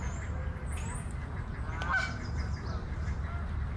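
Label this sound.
goose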